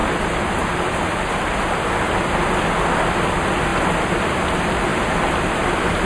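Heavy rain falling steadily, an even, unbroken rush of downpour with no thunder or other events standing out.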